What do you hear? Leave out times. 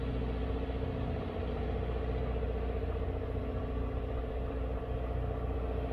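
Electric regional train pulling away from the station: a steady low rumble of wheels on the track with a motor hum that thins as it recedes.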